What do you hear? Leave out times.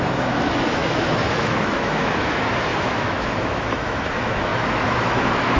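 Steady outdoor street ambience of traffic noise.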